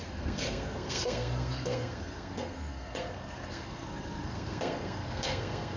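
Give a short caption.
Wheel loader's diesel engine running under load as it moves sand, the hum rising and falling with throttle changes.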